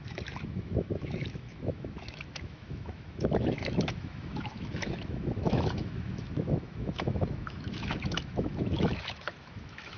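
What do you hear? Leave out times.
Water sloshing and splashing as a plastic gold pan is dipped and swirled in a tub of water, washing light material off the black-sand concentrate.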